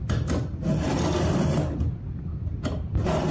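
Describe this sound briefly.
Round chainsaw file in a 25-degree filing guide being pushed across the cutter teeth of a Ryobi chainsaw chain. It makes several slow rasping strokes with light clicks between them, sharpening a chain that had gone dull.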